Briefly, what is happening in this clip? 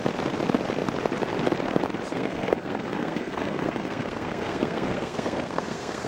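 A van driving slowly on an unpaved dirt and gravel road: steady tyre and road noise with many small crackles and pops of gravel under the tyres.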